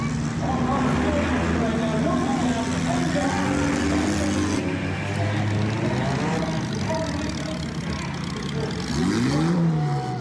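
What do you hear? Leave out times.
Demolition derby cars' engines running and revving on a dirt arena, several at once.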